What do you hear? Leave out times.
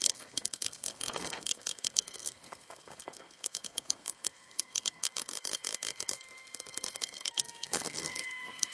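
Steel chisel pushed by hand and levered in a timber post's mortise, paring and breaking out wood fibres: rapid crackling and splintering clicks with scraping, coming in spurts.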